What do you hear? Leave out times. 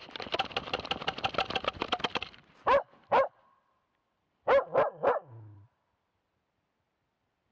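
Young moose-hunting dog bay-barking at a moose cow and calf, heard very close from a camera on its own harness.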